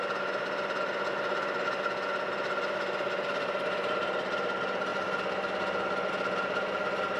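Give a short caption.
Geared pillar drill running at a steady speed with a constant hum and whine.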